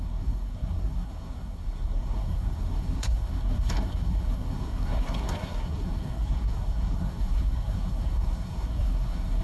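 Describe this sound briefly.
Turntable tonearm being handled and its stylus set down on a vinyl record over a low steady hum.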